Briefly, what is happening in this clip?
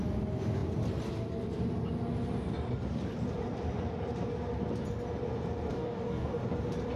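MAZ 103 city bus driving, heard from inside the passenger cabin: a steady drivetrain whine over engine and road noise. The whine rises a little in pitch.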